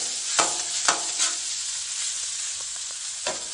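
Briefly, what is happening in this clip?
Potatoes frying on a hot griddle: a steady sizzle, with frequent short scrapes and taps as they are stirred and turned.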